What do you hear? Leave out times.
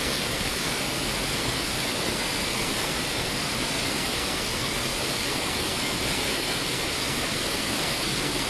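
Waterfall rushing over rocks: a steady, even noise of falling water with no change in level.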